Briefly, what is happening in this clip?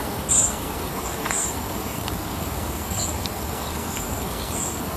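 Lakeside morning ambience.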